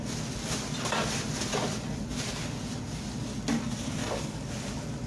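A few soft knocks and clicks from plastic shopping bags and boxed purchases being handled on a table. The sharpest knock comes about a second in.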